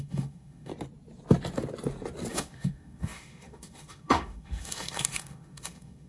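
Foil Yu-Gi-Oh booster pack being taken out of a cardboard booster box and handled, its wrapper crinkling and rustling in irregular short bursts with a few sharp tearing sounds.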